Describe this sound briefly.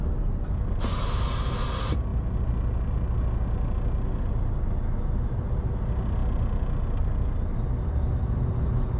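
Road train's diesel engine idling, heard from the cab.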